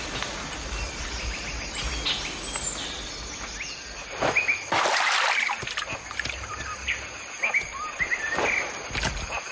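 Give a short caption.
Forest ambience: birds chirping and calling, with two fast trills of evenly repeated notes and a steady high-pitched tone underneath.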